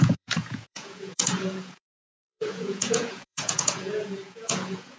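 Computer keyboard being typed on: a quick run of key taps, with a brief pause about two seconds in.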